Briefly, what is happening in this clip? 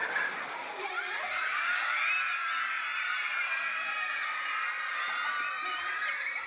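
A large audience of young children shouting and calling out together, many high voices overlapping.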